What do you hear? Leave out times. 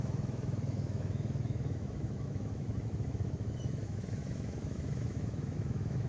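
Steady low rumble of motor traffic.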